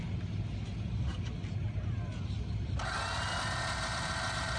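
Steady low engine rumble. About three seconds in, a loud hiss with a steady mechanical whine switches on abruptly and keeps going.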